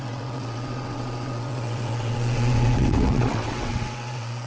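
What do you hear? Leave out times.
Outdoor air-conditioner condensing unit running in cooling mode: a steady low compressor hum with the condenser fan's whir.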